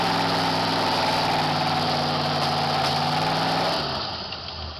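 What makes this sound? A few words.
truck engine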